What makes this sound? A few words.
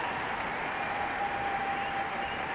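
applause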